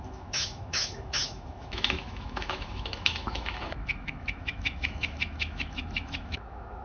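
Aerosol spray paint can sprayed in several short hissing bursts, then a quick, even run of light taps at about five a second.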